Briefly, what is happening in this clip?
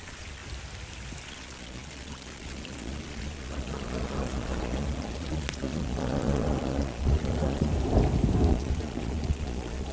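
Thunder rumbling over steady rain falling on canal water.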